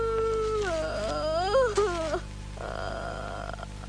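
A high, wavering wailing voice that holds a note and then bends up and down in pitch for about two and a half seconds, followed by a shorter, rougher sound.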